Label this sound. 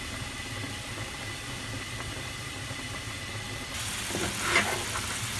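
boiling water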